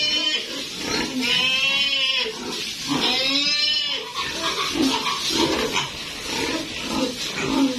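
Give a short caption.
Pig squealing.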